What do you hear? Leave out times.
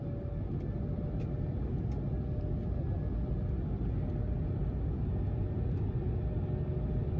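Airbus A220-300's Pratt & Whitney PW1500G geared turbofans heard inside the cabin at takeoff.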